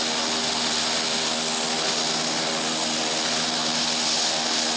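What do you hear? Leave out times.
Beechcraft King Air twin turboprop taxiing past, its two turbine engines and propellers running with a steady drone and high whine.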